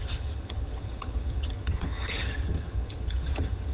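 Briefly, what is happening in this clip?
Handling at a desk.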